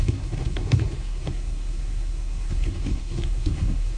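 Computer keyboard being typed on in two quick runs of keystrokes, over a steady low background hum.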